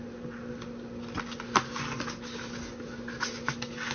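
A DVD disc and its paper sleeve being handled: light rustles and clicks, with a sharper tap about one and a half seconds in, over a steady low hum.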